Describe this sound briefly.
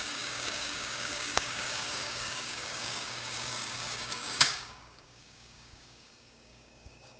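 Motor-driven Pharos conical-burr coffee grinder grinding beans: a steady, gritty whirring that slowly grows fainter.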